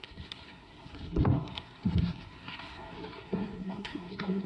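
Someone quietly chewing a bite of ham sandwich. There are two dull low thumps, about a second and a half and two seconds in, and a steady low hum begins about three and a half seconds in.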